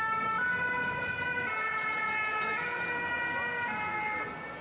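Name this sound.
siren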